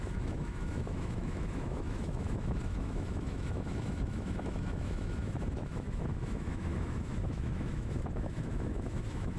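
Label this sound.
wind noise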